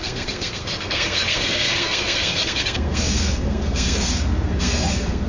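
A scratchy rubbing noise, then, about two-thirds of the way in, an aerosol can of silver spray paint hissing in short spurts of about half a second each, four of them.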